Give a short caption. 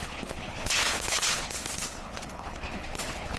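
Junior Chico firework fountain burning.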